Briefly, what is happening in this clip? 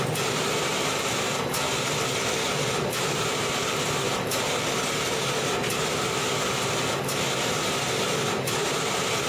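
Wide-format inkjet printer printing: a steady mechanical whir from the print head carriage sweeping back and forth.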